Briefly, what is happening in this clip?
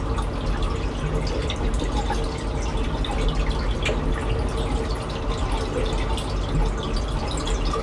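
Reef aquarium water trickling and dripping steadily, with fine bubbling ticks and a steady hum underneath.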